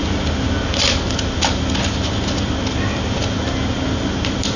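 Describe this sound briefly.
Cardstock pieces and foam tape being handled and pressed down on a work surface: a few scattered light clicks and taps.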